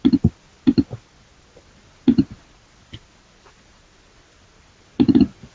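Computer mouse clicking several times over near silence, in short pairs: three pairs in the first two and a half seconds, then a quick cluster near the end.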